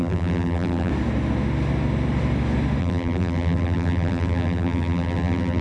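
XCMG mini excavator's engine running steadily as the machine moves and turns, a constant low hum with a fast even pulse.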